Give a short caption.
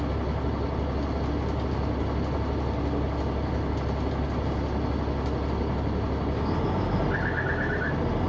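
Caterpillar C-9 diesel engine of an articulated transit bus heard from the rear seats, running steadily.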